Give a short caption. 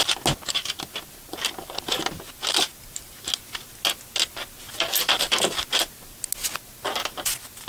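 LEGO pieces being handled and snapped together: irregular small plastic clicks, rattles and scrapes as bricks are picked out of a loose pile and pressed onto each other, with a few sharper clicks standing out.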